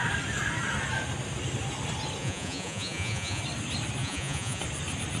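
A horse whinnies once, right at the start, a call that fades away over about a second and a half; after it there is only faint outdoor background.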